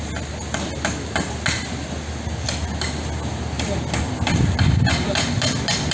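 Light hammering knocks, scattered at first and coming about four or five a second in the last two seconds.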